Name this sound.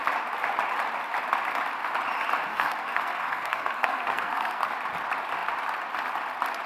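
applause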